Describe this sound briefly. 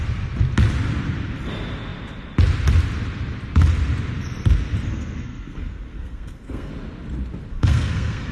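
Basketball bouncing on a hardwood gym floor.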